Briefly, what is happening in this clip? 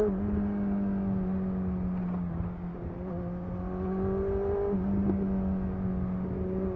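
BMW S 1000 XR's inline-four engine through a Cobra slip-on exhaust with the dB killer removed, heard from the rider's position, accelerating through the gears. The note rises under throttle and falls back at each shift, several times.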